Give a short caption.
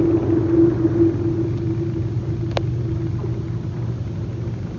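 Lake ice cracking as it warms and expands.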